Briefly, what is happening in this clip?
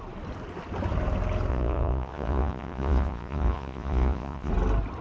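Honda Rancher ATV engine running and revving up and down as it pushes through deep water, with water splashing and churning around the machine.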